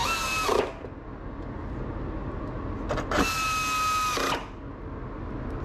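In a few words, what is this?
power tool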